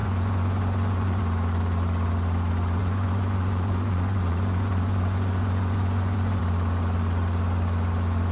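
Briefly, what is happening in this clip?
Helicopter running steadily: a constant low drone that holds the same pitch and loudness throughout.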